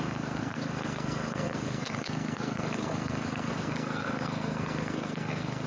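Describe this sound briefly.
A steady wash of outdoor noise from rain and a swollen, fast-running river in flood.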